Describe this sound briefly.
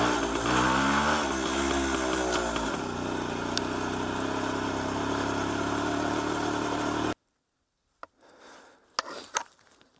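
WSK 125 Lelek's single-cylinder two-stroke engine running while the motorcycle is ridden.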